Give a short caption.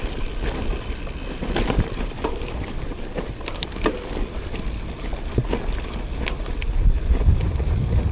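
CUBE Cross Race Pro 2022 gravel bike rolling over a sandy dirt forest track: steady tyre noise with scattered clicks and rattles from bumps, and a low wind rumble on the action camera's microphone.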